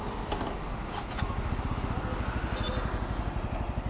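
Bajaj Pulsar N250's 249 cc single-cylinder engine idling with a steady low pulse that gets stronger about one and a half seconds in, with a few light clicks.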